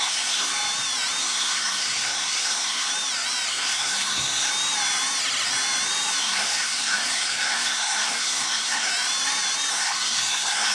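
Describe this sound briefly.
Kobalt brushless hammer drill running without pause under heavy load, cutting a 3-inch hole saw through a thick wooden board.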